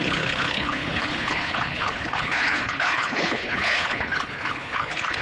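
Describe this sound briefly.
Horse's hooves clip-clopping on a paved road as it pulls a calesa (horse-drawn carriage), a steady run of sharp clops.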